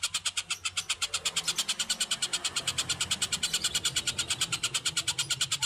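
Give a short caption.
Oriental dollarbird giving a loud, rapid, harsh rasping chatter that keeps going.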